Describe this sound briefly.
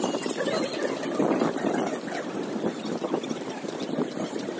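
Footsteps on a concrete walkway at a steady walking pace, over a steady outdoor haze.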